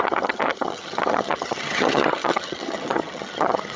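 Wind buffeting the microphone in the open, with a rushing gust about two seconds in and irregular crackles and knocks throughout.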